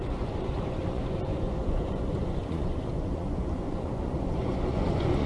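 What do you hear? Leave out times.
Sea waves washing over a rocky shore, with a low rumble of wind on the microphone.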